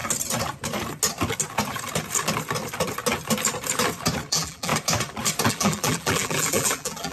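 Wire whisk beating a thin liquid marinade in a stainless steel bowl: a rapid rhythmic clatter of the wire loops against the metal sides, with splashing.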